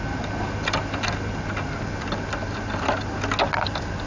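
Caged zebra dove making a few short, sharp clicking sounds, the loudest cluster about three and a half seconds in, over a faint steady hum.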